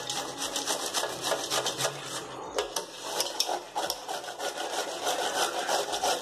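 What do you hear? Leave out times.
Gourd flesh being grated by hand on a round stainless-steel grater.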